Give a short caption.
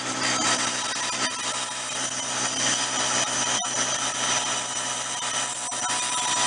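Wood lathe spinning a cast cedar-and-epoxy-resin bowl blank while a bowl gouge cuts it: a steady motor whine under the scraping hiss of the cut.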